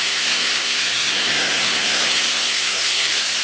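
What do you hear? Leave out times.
Steam locomotive pulling away, its steam hissing loudly amid clouds of steam at track level.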